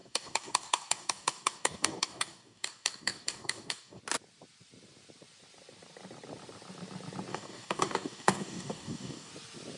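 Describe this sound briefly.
Metal taps and clinks from a rusted electric motor being taken apart, including a quick run of light ticks.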